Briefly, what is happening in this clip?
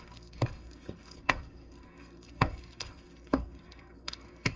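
Thick, wet cake batter with crushed pineapple being folded and stirred with a spatula in a stainless steel mixing bowl: squishing of the batter, with frequent irregular clicks of the spatula against the bowl.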